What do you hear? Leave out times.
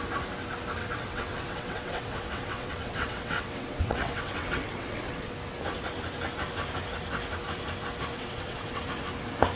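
Gray coloured pencil lightly shading on paper: a faint, soft, uneven scratching of pencil strokes.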